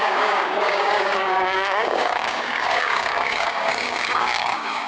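Rally car engine at high revs, its pitch rising for about two seconds, then a rough, noisy rush with scattered clattering as the car goes off the road in a cloud of dust.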